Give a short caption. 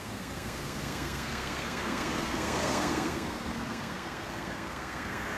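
Ducati 749S's 90-degree L-twin engine idling steadily through a La Bellezza titanium full exhaust.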